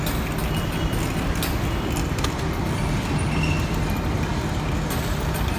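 Large engine lathe running under power while a single-point tool chases a thread on a steel shaft: a steady low machine hum with a few faint ticks.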